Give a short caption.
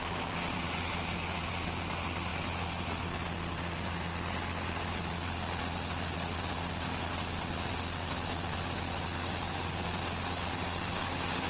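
Engine and propeller of a small high-wing airplane in cruise, heard from inside the cabin: a steady, loud low drone with a few constant overtones and no change in pitch.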